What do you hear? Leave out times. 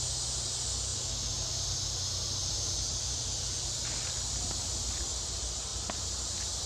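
Steady high-pitched insect chorus from forest insects, unbroken throughout, over a low rumble, with a few faint sharp ticks.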